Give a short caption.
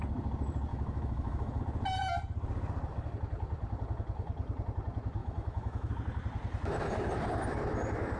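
Motorcycle engine running with a steady low rumble at road speed.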